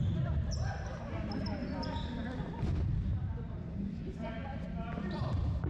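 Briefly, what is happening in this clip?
Rubber dodgeballs being thrown and bouncing off the floor, walls and players, with repeated thuds, while players shout and call out over each other in a reverberant gym hall.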